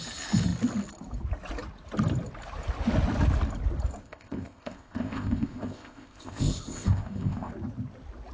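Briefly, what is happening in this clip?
Water lapping and slapping against the hull of a drifting fishing boat, with irregular low thumps and short hissy washes.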